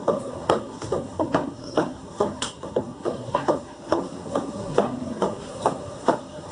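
A butcher's cleaver chopping mutton on a round wooden chopping block, in quick, regular strokes of about two to three a second, each a sharp knock into the wood.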